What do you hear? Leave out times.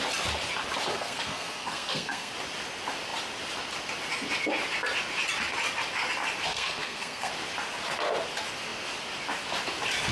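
Four-week-old puppies moving about on a tile floor: a steady patter of small claw clicks and scuffs, with faint puppy whimpers and panting among them.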